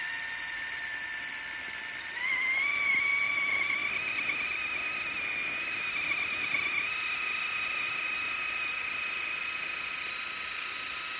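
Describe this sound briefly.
Electric motors and geared drivetrains of RC crawlers whining as they push through deep snow.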